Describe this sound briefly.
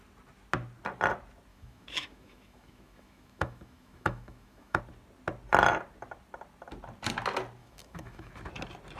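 Irregular plastic clicks, knocks and light scrapes as an LG KP500 mobile phone's battery is pried out and the handset handled.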